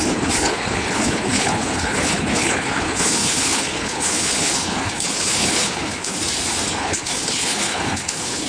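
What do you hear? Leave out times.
Automatic blister cartoning machine running: a steady mechanical clatter from its conveyors and pushers.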